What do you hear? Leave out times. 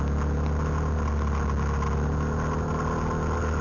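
Can-Am Renegade ATV's V-twin engine running hard close to the microphone, its pitch rising and falling as the throttle is worked over sand dunes.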